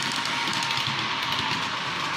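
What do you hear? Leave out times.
Model trains running on the layout: a steady whirr of small motors and wheels on the rails.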